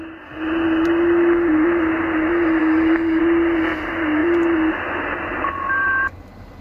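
Shortwave receiver audio on the 30 m amateur band: a steady hiss cut off above about 3 kHz, carrying a single FT8 digital-mode tone near 300 Hz that hops slightly in pitch and ends about four and a half seconds in. Brief higher tones follow near the end, then the hiss cuts off suddenly, as at the switch to transmit on the next FT8 cycle.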